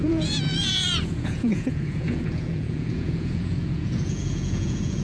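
Kitten crying in distress as a dog bites it: a loud, shrill, wavering squeal about a second in, then a short yelp.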